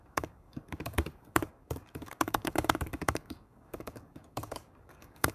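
Typing on a computer keyboard: irregular key clicks in quick runs, entering a short line or two of code.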